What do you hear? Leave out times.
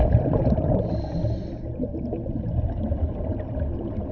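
A scuba diver breathing through a regulator, heard through the underwater camera housing.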